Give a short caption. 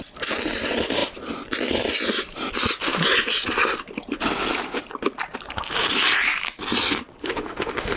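Close-miked eating sounds: crunching bites into batter-fried chicken, chewing, and noodles being slurped, in irregular bursts one after another.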